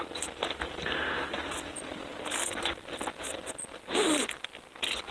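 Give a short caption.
Footsteps crunching over dry fallen leaves and grass at a walking pace, with irregular rustles and scrapes.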